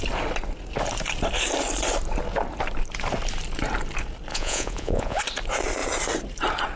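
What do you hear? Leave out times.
Close-miked eating: about seven long, loud slurps of spicy noodles, with wet chewing and mouth clicks between them.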